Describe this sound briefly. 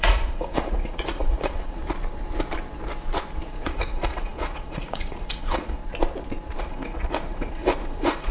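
Close-miked biting and chewing of raw sliced tomatoes sprinkled with stevia, with many small sharp clicks throughout.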